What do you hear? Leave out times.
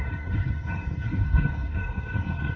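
Railroad grade-crossing warning bell ringing steadily and evenly, over a low rumble as the freight train approaches, with a few brief low thumps.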